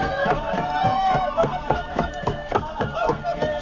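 Several men chanting in a Native American style over a steady beat of hand-held frame drums, about four strokes a second.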